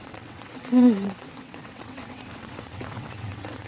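Steady rain falling on leafy plants, a soft even hiss with scattered drop ticks. A brief voice is heard about a second in.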